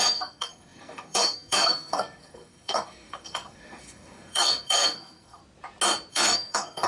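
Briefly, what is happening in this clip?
Hammer blows on a steel punch against a cast aluminum push mower flywheel: sharp metallic clinks in quick groups of two to five, with pauses between, driving the magnet out through the aluminum.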